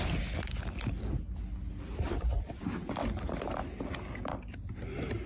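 Basketball trading cards being handled in a cardboard box: irregular soft clicks and rustles as the cards slide and tap against one another and the box.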